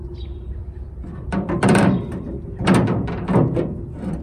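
Steel cooking grate of a Green Mountain Grills pellet smoker flipped over with a short clank, then a handheld grate scraper pushed across it in several short scraping strokes, the last one the loudest.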